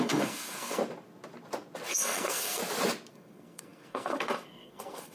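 Cardboard toy box and its plastic packaging being handled and opened: a few bursts of scraping and rustling, then a quick run of small knocks a little after three and a half seconds in.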